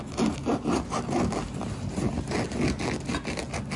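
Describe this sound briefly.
Knife sawing lengthwise through a crusty home-baked bread loaf: the crisp crust crackles and scrapes with many quick, short strokes.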